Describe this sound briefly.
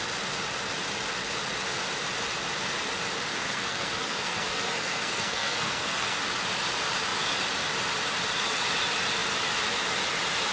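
Firework ground fountains spraying sparks, a steady rushing hiss that grows slowly louder.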